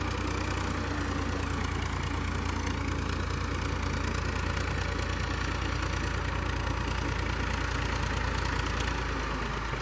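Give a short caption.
HMT 3511 tractor's diesel engine running steadily under load, pulling a 7-foot Punni super seeder whose rotor churns through paddy stubble.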